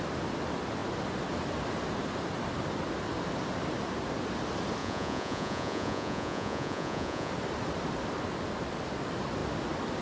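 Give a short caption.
The fast, silt-laden water of the Seti River rushing through a rock gorge: a steady, unbroken roar of white water.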